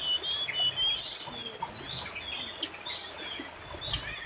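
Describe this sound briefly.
Many birds chirping and trilling in quick, overlapping calls over the steady rush of a babbling river, with a few low rumbles.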